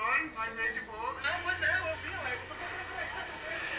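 Speech only: a person talking in Portuguese, heard through the played video.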